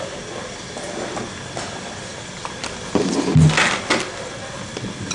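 Tableware handled during a hot-pot meal: a few light clinks of chopsticks, bowls and plastic containers, with a cluster of knocks a little past halfway and one sharp, loud knock among them.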